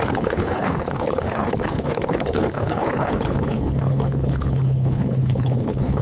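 Motorcycle riding at road speed: wind buffeting the phone's microphone over the engine's hum, which settles into a steady note about three seconds in.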